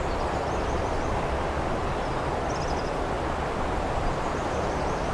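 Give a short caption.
A river flowing with a steady rush of water, and small birds singing on and off over it in many short, high chirps and trills.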